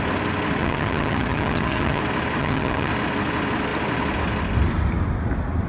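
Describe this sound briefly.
City street traffic with a New Flyer Xcelsior articulated bus driving through, a steady engine whine over the traffic noise.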